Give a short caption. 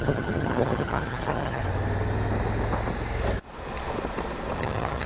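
Honda Africa Twin adventure motorcycle running on the move, with a steady low engine hum and wind noise.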